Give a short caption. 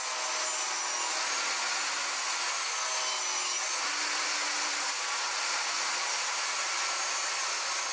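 Jobsite table saw running and ripping long fir strips along the fence: a loud, steady motor whine with the blade cutting through wood, its pitch wavering slightly as the board is fed.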